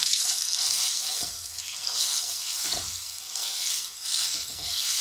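Ground urad dal paste sizzling in hot oil in a metal kadhai as it is stirred and scraped round the pan. The hiss swells and fades with each stroke, with a few light knocks of the utensil against the pan.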